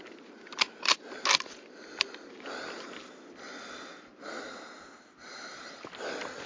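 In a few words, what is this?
rifle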